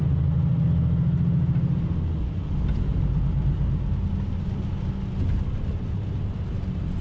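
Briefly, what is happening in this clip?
Lorry's diesel engine and road noise heard from inside the cab while driving, a steady low rumble.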